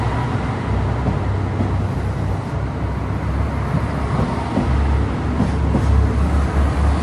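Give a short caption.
JR Shikoku KiHa 185-series diesel railcar pulling out of a station.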